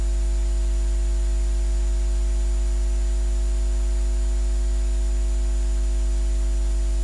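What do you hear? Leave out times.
A faint, steady low hum with a few faint steady tones above it, unchanging throughout; no other sound.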